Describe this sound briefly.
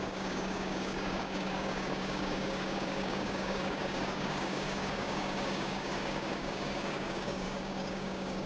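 Inside a coach at highway speed.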